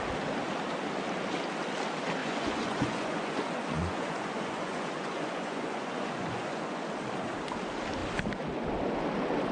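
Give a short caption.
Fast river current running through rapids around a kayak.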